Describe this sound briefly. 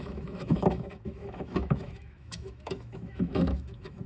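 Irregular small metal clicks, clinks and handling knocks from the saddlebag mounting pin and its hardware being lined up and screwed in by hand.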